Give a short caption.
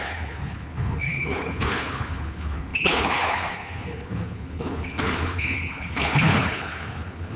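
Squash rally: the ball is struck by the rackets and thuds off the walls again and again at an uneven pace, with short squeaks of shoes on the wooden court floor, all echoing in the enclosed court.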